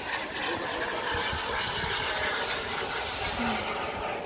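Radio-controlled model aircraft flying overhead: a steady rushing engine noise that grows louder through the middle and eases off near the end.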